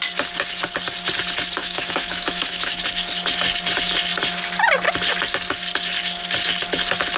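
A hand in an oiled plastic glove mixing and kneading soft yeast dough in a stainless steel bowl: quiet, irregular squishing and ticking of glove, dough and bowl, over a faint steady hum. A brief falling squeak comes about halfway through.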